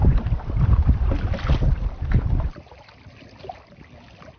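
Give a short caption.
Wind buffeting the microphone, with irregular paddle strokes and water splashing against paddled canoes.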